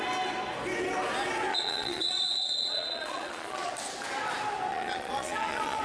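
Voices and chatter echoing in a gymnasium, with one steady, high whistle blast of about a second and a half about one and a half seconds in, the kind a wrestling referee blows.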